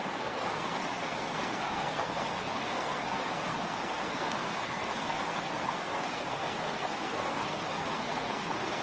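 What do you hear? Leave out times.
Shallow stream running steadily over rocks, an even rushing of water.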